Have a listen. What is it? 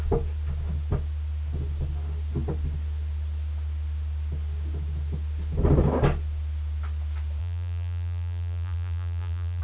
Sound effects > Animals
Cat-flap 3
Subject : A cat flap. it's in between two other doors/cat flaps the cats need to go though. Date YMD : 2025 September 04 Location : Gergueil 21410 Bourgogne-Franche-Comté Côte-d'Or France. Hardware : DJI Mic 3 TX. Onboard recorder "Original" / raw mode. Weather : Processing : Trimmed and normalised in Audacity.
Dji-mic3, cat, omni, 21410, cat-flap, France